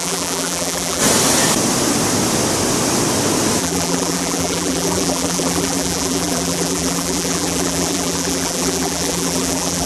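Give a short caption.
Steady, high-pitched hiss of a summer cicada chorus in the trees, shifting slightly in level a few times.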